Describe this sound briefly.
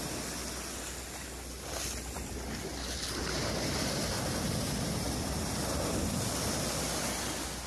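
Small waves breaking and washing up over sand and pebbles.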